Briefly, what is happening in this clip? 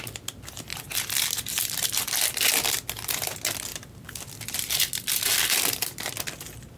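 Foil wrappers of Topps Cosmic Chrome baseball card packs being torn open and crinkled by hand, in irregular bursts of rustling with short pauses between.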